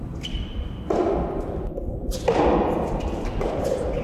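Two sharp strikes of soft tennis rackets on the rubber ball, about a second and a half apart, each followed by the echo of the indoor hall. A short high squeak comes just before the first strike.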